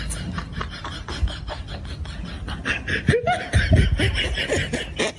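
Human laughter: rapid chuckling that gets louder about halfway through.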